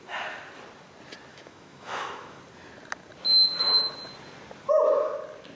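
A woman exercising, breathing out hard in short bursts as she works through crunch-punch sit-ups, then giving a short, loud pitched vocal cry about four and a half seconds in. A steady high beep sounds for about a second midway.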